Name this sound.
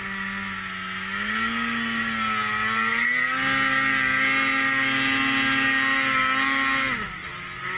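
snowmobile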